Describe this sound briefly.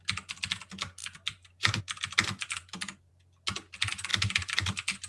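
Typing on a computer keyboard: quick runs of keystrokes separated by short pauses.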